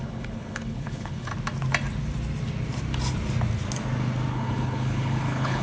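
Light clicks and taps of a metal spoon and wooden chopsticks against a steel pot as a whole raw chicken is pushed into place, most of them in the first half, over a low steady hum.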